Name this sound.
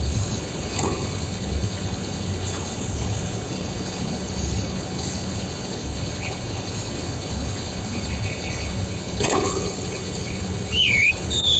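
magpie-robin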